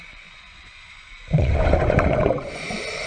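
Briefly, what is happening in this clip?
Breathing and bubbling heard through an underwater camera.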